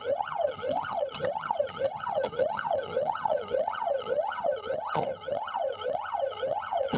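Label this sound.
siren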